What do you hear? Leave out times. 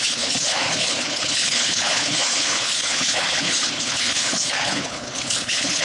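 Camdex computerized ammunition loading machine running: a steady mechanical clatter with rapid metallic clinking as metal cartridge cases feed through its stations.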